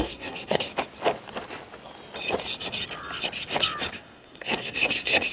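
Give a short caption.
A blade sawing back and forth through a giant stingray's skin and flesh: repeated scraping strokes in runs with short breaks.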